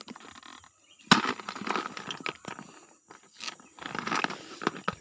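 A gloved hand handling a caught eel inside a bucket: a sudden loud knock about a second in, then scraping and rustling against the bucket, with another stretch of rustling near the end.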